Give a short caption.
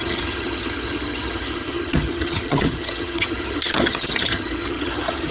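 Metal hand tools clinking and knocking against the workbench as a screwdriver is set aside and pliers are put down.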